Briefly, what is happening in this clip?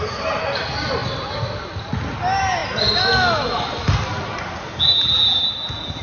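Basketball game in a large gym: balls bouncing on the hardwood court, sneakers squeaking, and spectators' voices echoing, with a few short, high squeals.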